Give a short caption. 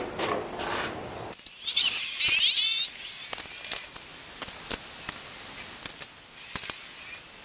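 Nylon zip ties being pulled tight around a PVC pipe frame through wire mesh, making a series of short, sharp ratcheting clicks.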